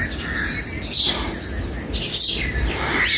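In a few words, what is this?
birds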